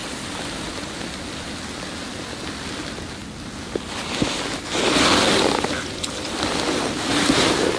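Wind buffeting an outdoor microphone as a steady rush of noise, swelling louder twice, about five and about seven and a half seconds in, with a few faint clicks before the first swell.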